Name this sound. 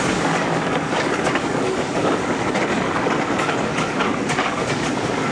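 train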